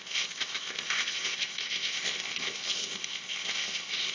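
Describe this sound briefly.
A shredder crushing its load.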